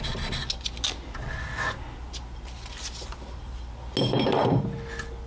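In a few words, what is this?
hand sanding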